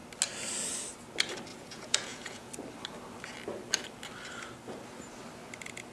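Small scattered clicks and taps of a screwdriver and hands working on a motorcycle's handlebar master cylinder clamp and switch housing, a sharp tick every second or so, with a brief rustle about half a second in.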